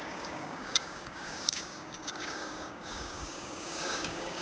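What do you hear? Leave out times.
Steady wind and tyre noise from riding a bicycle along a paved cycle path, heard from a handlebar-mounted camera.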